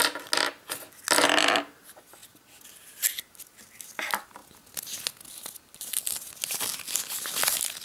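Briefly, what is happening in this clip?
Crinkling and rustling of a small paper instruction leaflet, along with the light clicks and scrapes of little plastic surprise-egg toy parts being handled and fitted together.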